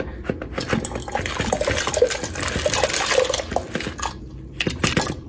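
Water pouring from a plastic container into a clay pot that already holds water, splashing and trickling, as washed beans are tipped in. A steady pour runs for about three seconds, then comes in a few short spurts near the end.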